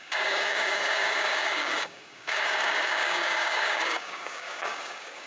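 Ground firework going off: two steady bursts of hissing, each about a second and a half long with a short break between, then a single sharp bang about four and a half seconds in.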